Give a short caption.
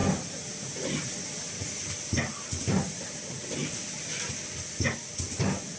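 An 80-ton tilting thermoforming cup-making machine running.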